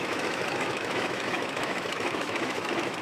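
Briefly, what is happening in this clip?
Case 10-20 tractor's four-cylinder vertical gasoline engine running steadily with a fast, rhythmic beat as the tractor drives.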